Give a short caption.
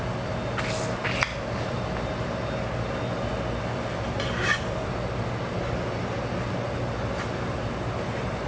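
A steady mechanical hum, with scattered light clicks and knocks of kitchen utensils and dishes being handled during vegetable prep, about eight in all.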